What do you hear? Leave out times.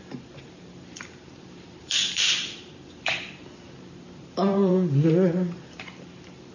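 Boiled crab leg shells being cracked and snapped apart by hand.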